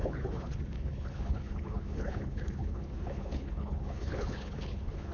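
Kayak paddle strokes with water splashing and dripping, over a steady low rumble of wind on the microphone.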